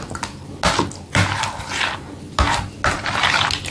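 A spoon stirring a thick, creamy buko pandan salad of gelatin cubes in a plastic mixing bowl, with a handful of sharp knocks of the spoon against the bowl at irregular intervals.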